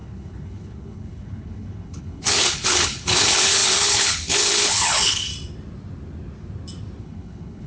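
Shop air tool running in short bursts, starting about two and a half seconds in: two quick blips, then two runs of about a second each, its hiss and whine falling in pitch as the motor spins down.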